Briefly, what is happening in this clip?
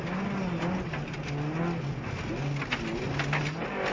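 Honda Civic VTi rally car's 1.6-litre four-cylinder engine at full effort inside the stripped cabin, its pitch climbing and dropping over and over through gear changes and lifts. Gravel clatters and cracks against the underbody throughout.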